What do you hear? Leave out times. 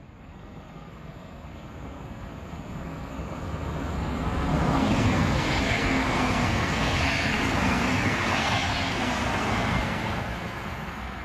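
An electric commuter train passing the platform.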